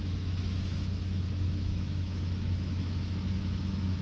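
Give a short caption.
Engines of a tractor and a Sambo Rosenlew 410 combine harvester running steadily.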